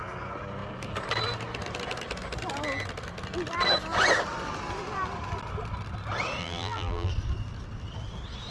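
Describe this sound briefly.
Radio-controlled truck's electric motor whining, rising and falling in pitch again and again as it speeds up and slows down, with tyre noise on pavement.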